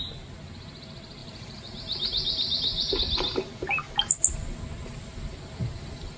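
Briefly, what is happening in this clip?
Songbirds calling.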